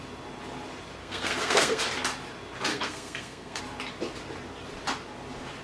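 Cardboard boxes of frozen food being gathered up and carried: a dense bout of rustling and clatter from about a second and a half to two and a half seconds in, followed by a handful of separate knocks and taps.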